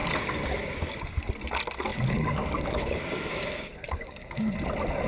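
Underwater water noise picked up through a diving camera's housing: gurgling bubbles and a rushing wash with scattered sharp clicks and knocks, dipping briefly about three and a half seconds in.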